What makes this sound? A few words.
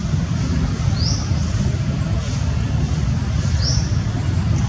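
bird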